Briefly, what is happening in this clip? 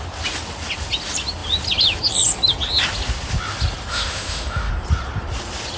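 Small songbirds chirping in a quick string of short, high notes.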